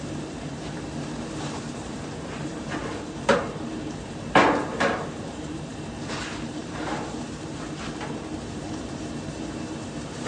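Metal clanks at a gas barbecue grill, from its lid and a cooking utensil on the grate: one sharp knock about a third of the way in, two more close together a second later, and another near the end.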